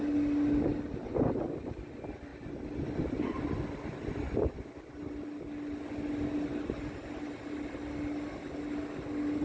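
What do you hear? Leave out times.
Jet aircraft engine noise.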